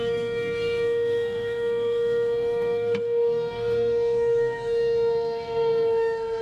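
A loud warning tone held on one steady pitch with many overtones, sounding for about eight seconds with a few brief dips in level and then cutting off abruptly.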